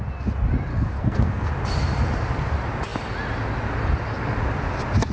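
Strong wind buffeting the microphone, with a few sharp racquet strikes on a tennis ball during a rally.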